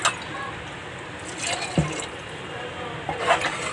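Water sloshing in an aluminium pressure cooker of curry as it is added and stirred in with a steel ladle. A few sharp clinks of the ladle against the pot, the clearest about halfway through.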